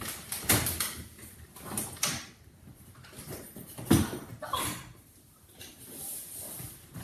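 A house's front door being opened and shut, with handle and latch clicks and a heavier thump about four seconds in.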